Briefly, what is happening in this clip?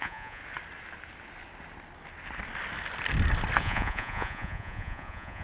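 Mountain bike rolling over a carpet of dry fallen leaves, its tyres rustling and crunching them as it comes close and passes.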